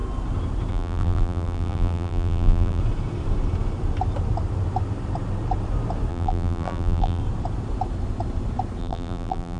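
Low rumble of a car driving on a city road, heard from inside the cabin. About halfway through, a regular ticking starts, about four ticks a second.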